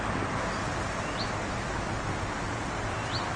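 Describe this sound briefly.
Distant ET22-class electric locomotive hauling coal wagons as it approaches: a steady low rumble and hiss.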